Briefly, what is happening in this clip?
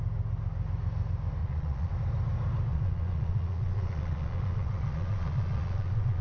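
Diesel engines of two freight locomotives at the head of a train, running with a deep, steady rumble as they approach and pass close by.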